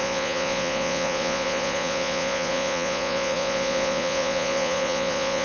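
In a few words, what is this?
air pump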